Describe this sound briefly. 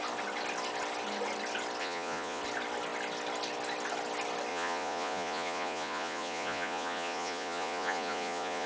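Aquarium filter and air pump running: a steady trickling and bubbling of water with an even electric hum.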